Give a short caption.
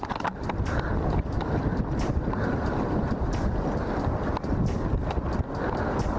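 Riding noise from a mountain bike rolling over paved streets: a steady rush of wind on the handlebar camera's microphone mixed with tyre rumble and frame rattle, with many small knocks from bumps in the surface.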